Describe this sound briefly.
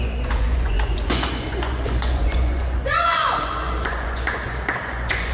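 Table tennis ball clicking off rubber paddles and the table in a rally.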